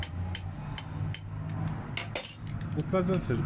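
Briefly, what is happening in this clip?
Diesel injection pump test bench running with a steady low hum.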